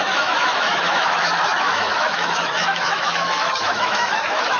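Sitcom studio audience laughing at a punchline, a steady wash of many people's laughter that eases off slightly near the end.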